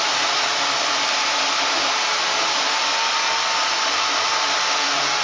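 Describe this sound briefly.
Portable bandsaws run at full speed, cutting through 2-inch steel tubing with 1/8-inch walls: a steady motor whine with the blade rasping through metal.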